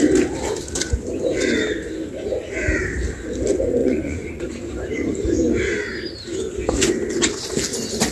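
Domestic pigeons cooing in repeated low, rolling phrases, faint, with a few light clicks late on.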